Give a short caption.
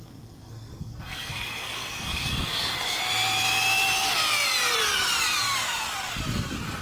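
Radio-controlled cars running hard: their motors whine in repeated sweeps, the pitch rising and falling as they accelerate, slow and pass, over a steady low rumble.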